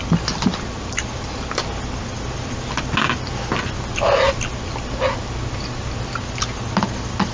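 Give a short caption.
Mouth sounds of someone eating udon noodle soup: chewing and smacking with scattered wet clicks and a few louder smacks.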